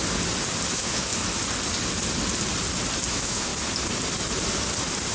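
Heavy rain falling on a concrete driveway: a steady, even hiss of downpour that holds constant throughout.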